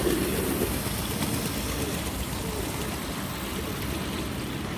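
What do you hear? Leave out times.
Garden-railway model trains running on outdoor track.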